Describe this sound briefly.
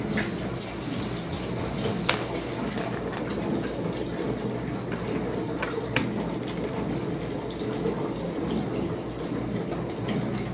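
Small plastic Lego pieces clicking as they are picked out of a plastic bin and fitted together by hand, a few sharp clicks over a steady rushing hiss.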